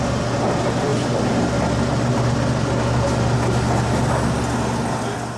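Wells Model 1200 automatic horizontal band saw running, its 1-1/2 HP three-phase main drive giving a steady low hum with mechanical whirring over it, fading out over the last couple of seconds.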